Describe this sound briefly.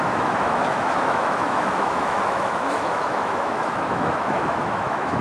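Steady outdoor background noise with indistinct voices of people talking.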